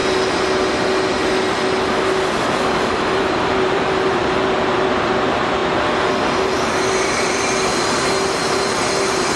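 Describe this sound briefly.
Train noise at a railway station.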